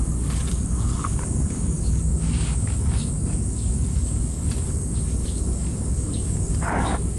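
Outdoor ambience: a steady, high-pitched insect chorus over a low background rumble, with a few faint scuffs and a brief, louder rustle about six and a half seconds in.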